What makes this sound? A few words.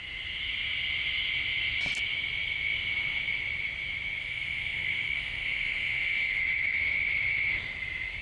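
insects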